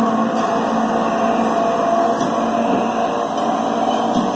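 A steady low hum over even background noise, with no distinct knocks or clicks.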